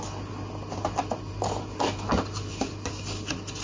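Light scattered clicks and rustling from a thin plastic deli cup lined with paper towel being handled and tilted, with a faint steady low hum underneath.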